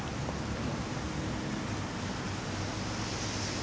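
Wind buffeting the camera's microphone: a steady rushing noise with an unsteady low rumble.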